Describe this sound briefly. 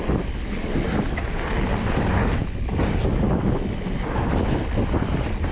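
Wind buffeting an action camera's microphone over the tyre noise of a Specialized Turbo Levo electric mountain bike rolling fast on a dirt forest trail, with occasional knocks and rattles from the bike over bumps.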